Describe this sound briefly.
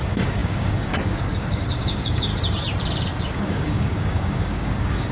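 A small bird sings one short trill of quick high notes that fall slightly in pitch, over a low steady rumble.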